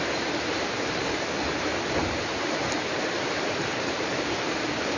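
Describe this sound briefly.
Steady rush of flowing stream water.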